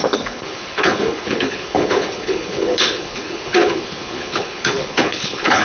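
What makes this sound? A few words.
metal tools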